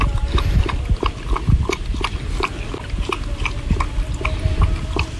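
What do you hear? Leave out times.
A puppy and a young monkey eating from bowls.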